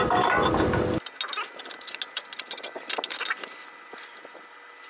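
Scattered light metallic clicks and clinks of brake shoes and their hardware being worked into place on a backing plate by hand.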